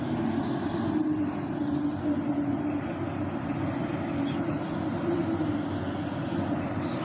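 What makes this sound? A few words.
background noise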